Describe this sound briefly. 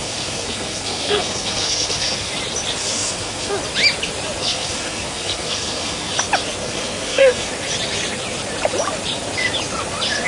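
Wetland birds calling.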